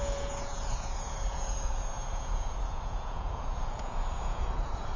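Radio-controlled model jet taking off and climbing away: a steady rushing noise with a high whine, its pitch falling as the jet passes and pulls away.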